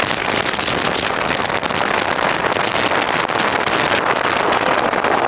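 Steady rush of wind buffeting the microphone at the open window of a moving train carriage, mixed with the train's running noise.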